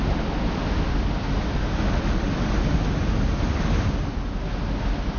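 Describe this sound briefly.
Strong wind buffeting the microphone over the rushing and breaking of waves along a sailing yacht's hull, the boat driven hard in about 25 knots of wind.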